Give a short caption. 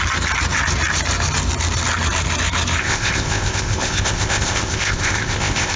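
A hand brush scrubbing rapidly back and forth over the plastic top of a lead-acid truck battery, a continuous scratchy rubbing. It is cleaning dirt and corrosion off the case.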